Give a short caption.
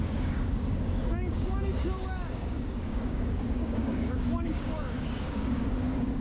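Double-stack intermodal freight cars rolling past close by.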